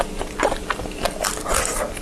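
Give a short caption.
Close-up eating sounds of raw marinated prawns: shells cracking and tearing as they are peeled by hand, with wet chewing and crunching in an irregular stream of sharp clicks, over a faint steady hum.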